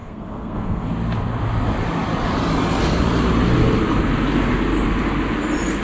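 A car passing close by: engine hum and tyre noise grow louder over the first two or three seconds, then hold steady.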